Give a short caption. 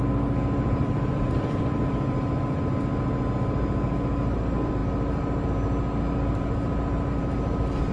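Solaris Urbino 18 IV CNG articulated bus heard from inside the cabin while driving, its Cummins ISLGE6 natural-gas engine and Voith four-speed automatic gearbox pulling with a slowly rising note.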